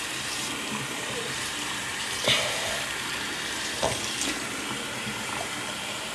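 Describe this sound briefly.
Bathroom sink faucet running in a steady stream, with water splashing over a rubber shark hand puppet held under it. A few brief sharper noises break in.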